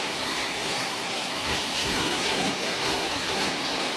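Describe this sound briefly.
Model electric train running around a floor layout: a steady rolling hiss and rumble of wheels on the track.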